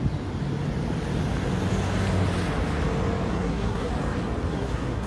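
Street traffic: a motor vehicle passes, its engine hum and tyre noise swelling in the middle and then fading.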